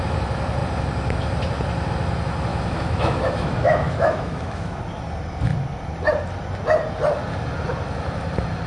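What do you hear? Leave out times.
Autocar ACX front-loader garbage truck's engine running steadily at idle.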